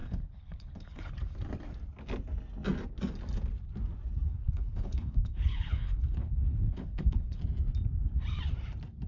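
Wind buffeting the microphone with a low rumble, over scattered clicks and knocks from handling a spinning rod and reel in a kayak during a fight with a fish. There are two short squeaky scrapes, about five and a half and eight and a half seconds in.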